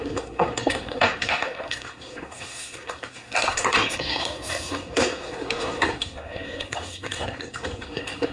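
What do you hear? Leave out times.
Chopsticks and spoons clicking and clinking against ceramic bowls, with chewing between them; a few sharper clicks stand out.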